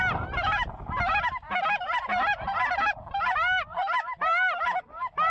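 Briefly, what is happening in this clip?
Goose calls blown hard and fast by several hunters: a continuous run of clucks and honks, each note a quick rise and fall in pitch.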